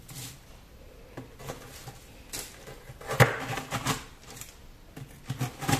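Kitchen knife pressing through a set slab of peanut and brown-sugar halwa: scattered crunching and cracking, heaviest about three and a half seconds in and again near the end. The sugar syrup has cooled hard, so the slab cracks and breaks as it is cut rather than slicing cleanly.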